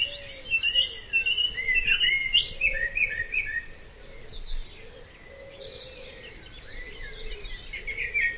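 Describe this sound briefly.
Dawn chorus recording: many birds singing at once, with overlapping high chirps and trills and a lower call repeating underneath.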